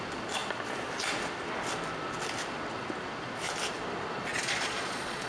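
A metal fork scraping through the flesh of a baked spaghetti squash half, pulling it into strands: faint, irregular scratching strokes, the sharpest about a second in.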